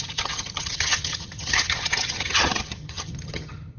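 Foil wrapper of a Panini Select football card pack being torn open and crinkled by hand: a dense crackling that stops about three and a half seconds in.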